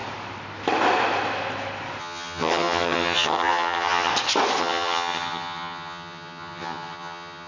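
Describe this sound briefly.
Tennis rally.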